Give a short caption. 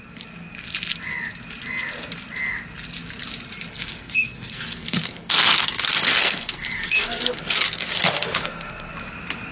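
Plastic snack packets and paper banknotes being handled at a shop counter: scattered crinkles and clicks.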